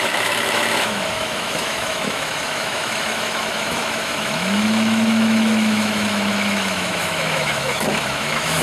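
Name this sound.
truck engine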